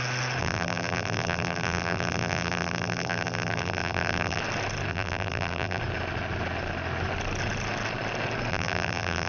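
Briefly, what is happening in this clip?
Motor scooter engine running under way, its low hum stepping up and down in pitch as it speeds up and slows in traffic, over a steady rushing hiss.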